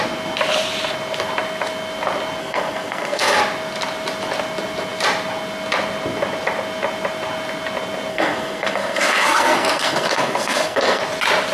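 Paper trimmer and black card stock being handled: scattered clicks and taps, with a louder scraping swish a little past halfway as the trimmer's blade slides along its rail, cutting the card.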